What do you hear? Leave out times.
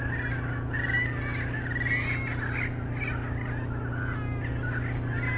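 A continuous chorus of many short, wavering animal calls, thick with overlapping voices, over a steady low electrical hum.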